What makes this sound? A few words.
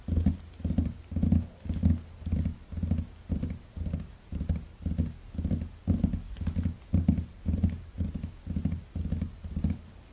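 tapping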